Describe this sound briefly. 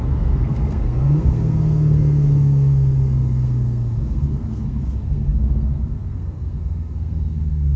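Maserati GranTurismo's V8 engine and exhaust pulling through the revs.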